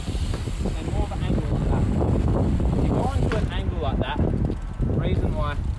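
BMX bike rolling on the concrete ramp, a low rumble with hiss and wind on the microphone for the first few seconds, then voices.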